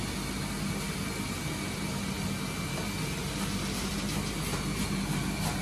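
Steady low rumble of ramen shop kitchen machinery running, with a faint high steady tone over it and a few light clicks in the second half.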